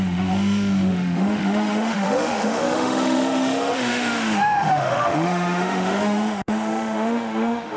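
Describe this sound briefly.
Rally cars, among them a BMW E30 M3, driven hard one after another past the roadside, engines revving up and falling back over and over through gear changes and braking.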